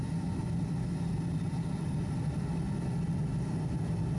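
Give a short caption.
Home-built oil-fired foundry furnace running on jet A fuel, the burner and its blower giving a steady roar while the fuel mixture is being tuned.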